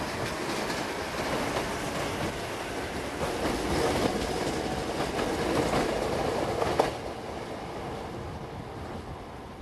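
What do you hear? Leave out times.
Meitetsu red electric train running past at close range, wheels rumbling on the rails.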